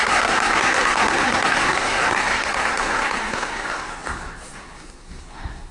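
Concert audience applauding, the clapping dying away about three and a half seconds in; a few low thumps follow.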